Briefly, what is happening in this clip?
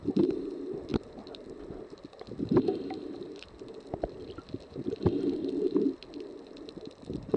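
Muffled underwater noise picked up by a camera just below the surface.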